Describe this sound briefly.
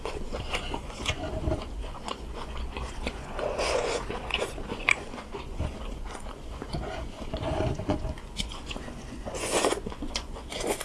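Close-up eating of tacos: steady chewing and crunching, with a few louder crunchy bites spread through.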